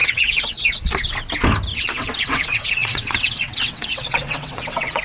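A flock of ducklings peeping nonstop, many high, falling peeps overlapping. A couple of dull thumps, about one and a half seconds in and near the end.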